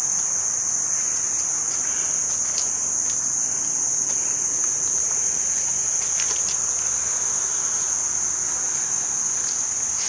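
A steady, high-pitched chorus of insects droning without a break, with a few faint clicks.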